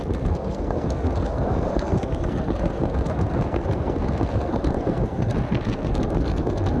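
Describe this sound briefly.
LEGO train running along plastic LEGO track, heard from a camera riding on the train: a steady loud rumble and rattle of its wheels rolling over the rails.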